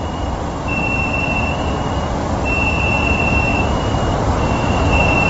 Soundscapes > Urban
1st of September 2025 evening part 2. Recorded by SONY ICD-UX512 Stereo dictaphone.